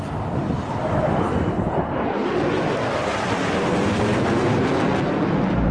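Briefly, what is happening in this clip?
Jet aircraft flying overhead.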